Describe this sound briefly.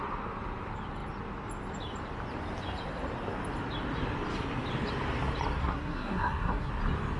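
Traffic on a city street, vehicles swelling past and fading away several times, over a constant low rumble of wind on the microphone.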